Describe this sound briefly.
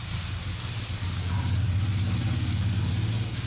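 Margarine sizzling as it melts in a nonstick frying pan, stirred with a wooden spatula that taps and scrapes against the pan.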